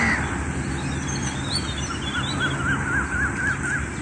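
Birds calling: a few high chirps about a second in, then a run of quick, repeated wavering notes through the second half, faint over a low steady rumble.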